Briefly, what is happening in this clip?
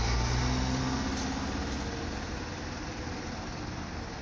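Police vans driving past, their engines rumbling.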